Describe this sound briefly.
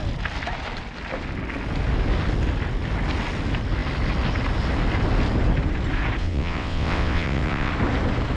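Wind buffeting a helmet-mounted camera's microphone while riding a mountain bike fast down a dirt and gravel trail, mixed with tyre noise and bike rattle. The noise is loud and rumbling, easing briefly a couple of times.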